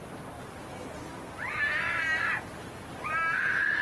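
Male qari reciting the Qur'an (tilawah) in a high register: after a pause, two short melismatic phrases with wavering, ornamented pitch, the first about one and a half seconds in and the second about three seconds in.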